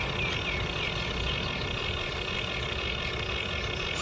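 Steady low mechanical hum from a radio-controlled excavator working its arm and lowering its bucket into sand.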